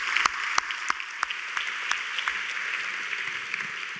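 An audience applauding, with a few loud single claps standing out, the applause fading away near the end.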